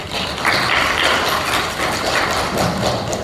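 Audience applauding, swelling about half a second in and fading toward the end.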